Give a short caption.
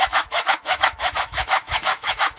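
A hand-held blade sawing back and forth through a plaster arm cast in quick, even scraping strokes.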